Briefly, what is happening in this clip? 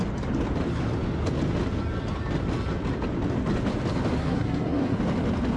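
Wooden roller coaster train rolling along its wooden track: a steady rumble of wheels with scattered sharp clicks and clatter.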